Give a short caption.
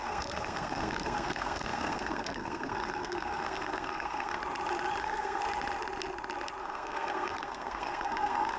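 Traxxas Slash Ultimate RC truck driving, its brushless motor and drivetrain giving a steady whine, with rattling and sharp clicks from the chassis.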